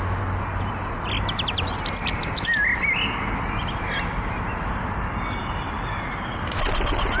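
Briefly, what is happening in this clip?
Small garden songbirds chirping in repeated bursts of quick, high notes over a steady low background hum.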